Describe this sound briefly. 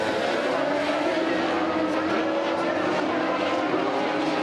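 Several autocross buggies racing together on a dirt track, their engines revving up and down through the gears, with several engine notes overlapping.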